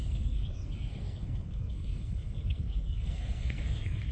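Wind rumbling on the microphone, with faint bird chirps and a short run of quick high ticks in the background.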